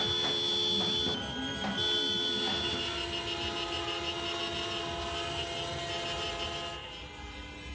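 Several car horns sounding together in long held blasts at different pitches, with shouting and cheering near the start. The horns drop out about seven seconds in.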